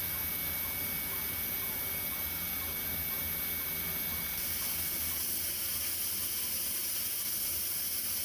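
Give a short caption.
Steady background hiss with a faint steady high tone and a low hum, typical of operating-room equipment noise.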